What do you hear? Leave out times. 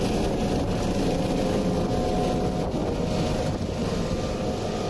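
Airbus H145 emergency medical helicopter taking off: loud, steady turbine and rotor noise as it lifts off the pad and climbs away overhead.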